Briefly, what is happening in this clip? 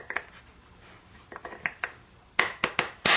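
Flintknapping: a stone rubbed in short rasping strokes along the edge of a stone preform, with light clicks and taps of stone on stone in between.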